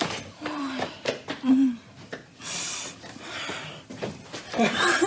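A woman's voice making short, wordless hums and a breathy sigh of delight, with a few murmured voice sounds near the end.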